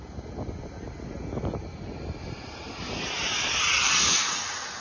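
Turbine-powered radio-controlled F-86 Sabre scale jet making a flyby: its high rushing hiss swells to a peak about four seconds in, then fades. Wind gusts on the microphone before the jet's sound builds.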